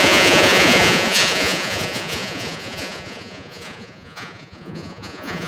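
Steel roll-up shop door rattling down, stopping with a sharp clack about a second in. Then come scattered faint clicks and a knock near the end.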